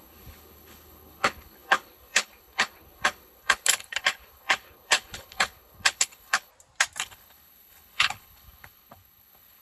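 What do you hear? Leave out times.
A walling hammer striking stone.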